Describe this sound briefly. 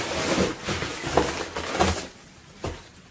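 Packaging being handled and unpacked: irregular rustling, crinkling and light scraping.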